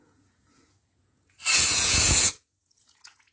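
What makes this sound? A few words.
spray can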